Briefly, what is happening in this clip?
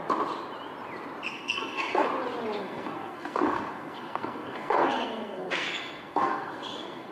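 Tennis rally on a hard court.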